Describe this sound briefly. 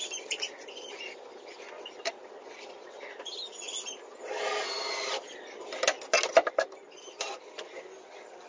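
Cordless drill driving screws into a plywood cabinet partition, among scattered clicks and knocks of screws and boards being handled.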